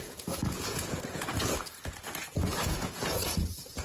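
Cardboard box being handled as its flaps are folded open: a few irregular dull knocks on the cardboard, the loudest at the start and about two and a half seconds in, with light rustling between them.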